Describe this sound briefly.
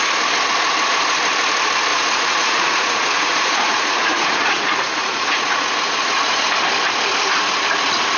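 Autocar ACX refuse truck with a Heil Durapack Python automated side loader: the engine runs steadily under load while the hydraulic arm dumps a wheeled recycling cart and sets it down, with a steady whine and a few knocks of the cart and arm.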